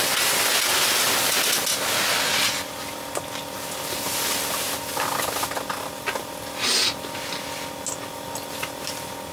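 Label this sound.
handling noise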